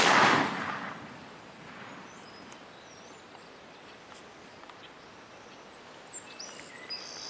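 A single 20-gauge shotgun blast right at the start, the report dying away over about a second, as the turkey is shot. Songbirds chirp faintly near the end.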